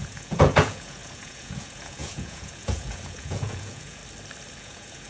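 Pot of carrots and other vegetables boiling under its lid on a gas stove: a steady bubbling hiss, broken by a few sharp pops or knocks. The loudest is a quick double one just under a second in.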